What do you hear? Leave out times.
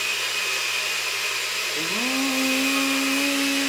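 Small kitchen blender puréeing blueberries for baby food: a steady whir.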